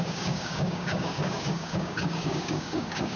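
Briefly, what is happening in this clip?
Class 50 steam locomotive working past at close range: quick, regular exhaust beats over steam hiss.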